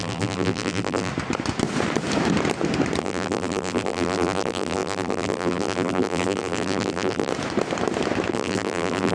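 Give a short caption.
Fireworks going off in a rapid, continuous barrage.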